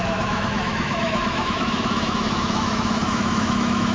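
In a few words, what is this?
band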